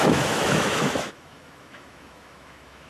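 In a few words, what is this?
wind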